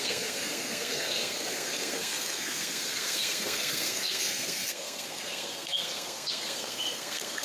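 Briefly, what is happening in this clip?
Shallow rocky stream running steadily.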